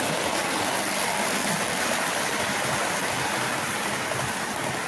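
HO-gauge model of JR Hokkaido's Super Hokuto diesel train running past on the layout track: a steady rolling rush of wheels on rails and motor, loudest about a second in and slowly fading.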